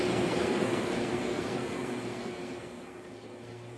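Liquid nitrogen hissing as it sprays into a steel stand-mixer bowl of ice cream mix and boils off into fog. The hiss starts suddenly and fades away over about three seconds, over a steady low hum.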